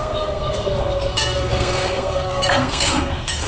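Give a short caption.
Plates and eating utensils clinking now and then as people eat, a scatter of sharp clicks over a faint wavering tone in the background.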